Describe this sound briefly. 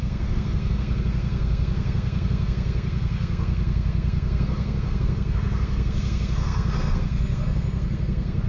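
Motorcycle engine running steadily at low revs with an even, low pulsing beat.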